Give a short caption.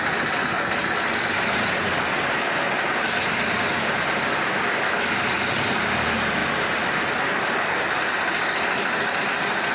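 Massey Ferguson 7250 DI tractor's three-cylinder diesel engine running, loud and steady.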